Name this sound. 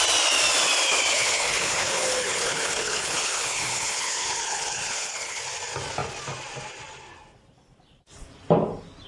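miter saw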